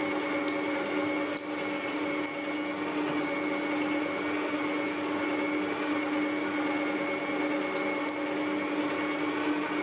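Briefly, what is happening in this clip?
Electric meat grinder running steadily under load, with a constant, even-pitched motor hum as raw meat is forced through its grinding plate.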